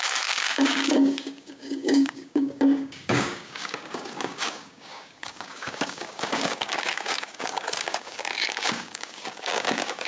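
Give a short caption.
Plastic grocery packaging crinkling and tearing in irregular bursts, with short gaps between handlings and soft knocks as packets and boxes are set down on a countertop.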